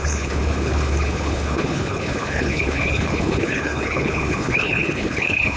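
Small waves washing and fizzing steadily on the shore, with wind rumbling on the microphone. Near the end a bird calls a quick run of short high notes.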